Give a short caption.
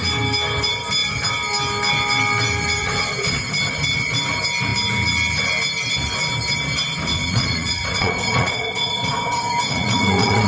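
Temple bells ringing continuously and densely.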